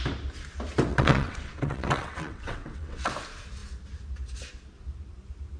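Handling noises from a plastic antifreeze jug and the siphon hose of a vacuum coolant filler: scattered knocks, clicks and rustles as the jug is opened and the hose is fed in. A low steady hum runs underneath.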